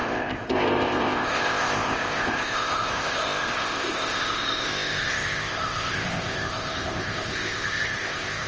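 High-speed countertop blender running at full power, liquefying fruit, leafy greens, tiger nuts and water into a smoothie. It makes a loud, steady whine that briefly drops just under a second in, then runs on with its pitch creeping slightly upward.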